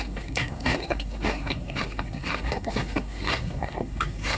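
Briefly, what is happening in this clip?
Close-miked chewing and biting of a toasted tortilla chicken fajita wrap and crisp shredded lettuce salad: dense crunching with many sharp crackles, over a faint steady low hum.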